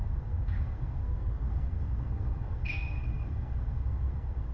room window, Gojo Guest House Annex, Kyoto - at 20:00, every night
every night, percussionist sounding the streets around, he says it is for good luck